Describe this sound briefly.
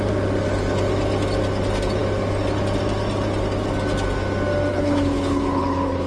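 Log skidder's diesel engine running steadily as the machine drives.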